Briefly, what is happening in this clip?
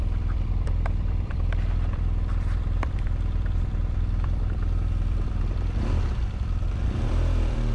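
BMW R1200GS boxer-twin engine running at low revs as the motorcycle rides slowly over dirt, with scattered knocks and clicks from the bike over the rough ground.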